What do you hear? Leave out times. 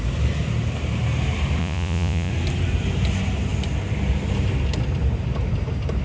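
Steady low rumble of a car's engine and road noise, heard from inside the cabin while driving in traffic.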